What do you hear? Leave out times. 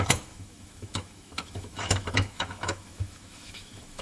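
Irregular metallic clicks and small knocks as a steel wire rod is handled and clamped in a bench vise.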